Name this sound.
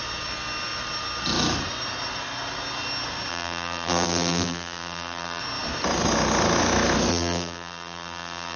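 jackhammer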